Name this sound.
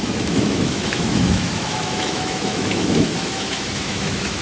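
thunderstorm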